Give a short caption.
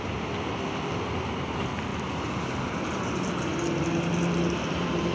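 Street traffic noise as a trolleybus draws up alongside.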